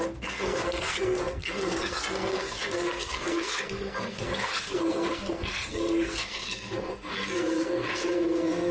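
Hand blender running in a pot of boiled potatoes with milk and butter, puréeing them into mash: a steady motor hum with wet churning, broken by a couple of brief pauses early on.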